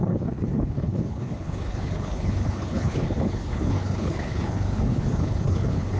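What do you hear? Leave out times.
NVT multi-crop thresher driven by a tractor, running steadily: a constant low drone from the engine and the spinning threshing drum.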